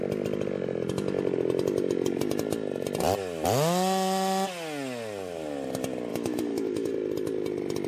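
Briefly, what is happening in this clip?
Husqvarna two-stroke chainsaw cutting green oak logs under load.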